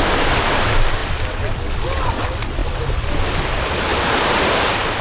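Sea waves washing in and out in surges, with wind buffeting the microphone.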